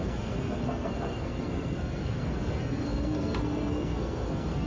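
Steady background din of a large machinery exhibition hall: running machines and ventilation under faint, distant voices, with no single sound standing out.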